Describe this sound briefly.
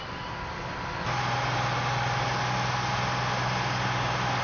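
Heavy diesel engines of construction machinery running steadily.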